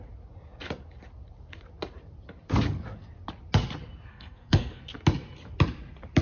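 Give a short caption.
A basketball bouncing on a driveway.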